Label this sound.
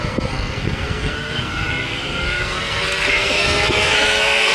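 go-kart engine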